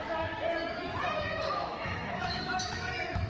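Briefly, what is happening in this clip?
Basketballs dribbling on a hardwood gym floor, with players' voices in a large echoing hall.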